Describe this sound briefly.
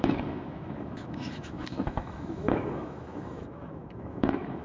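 Aerial fireworks shells bursting in a display.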